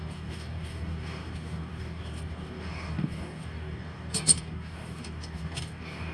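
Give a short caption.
Small clicks and taps of hand tools and RC car parts being handled on a workbench.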